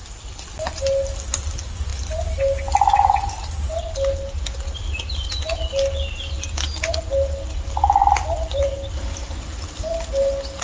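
Woodland birds calling. A low two-note call, a higher note then a lower one, repeats about once a second. Two louder short calls come about two and a half and seven and a half seconds in, and faint higher chirps sound behind.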